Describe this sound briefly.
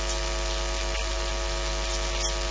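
Steady electrical mains hum and hiss from the recording chain, with no speech.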